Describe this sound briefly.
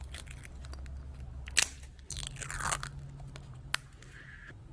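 Protective film being peeled off a clear plastic lure lip close to the microphone: faint crackling and crinkling with scattered sharp plastic clicks.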